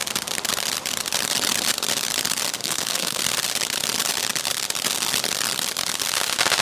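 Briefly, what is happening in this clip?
Dominator Eco 'Diamonds & Emeralds' fountain firework burning: a dense, continuous crackle of sparks over a steady hiss.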